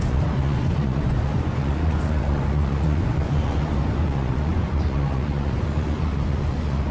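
Steady low rumble of engines running, with no single event standing out.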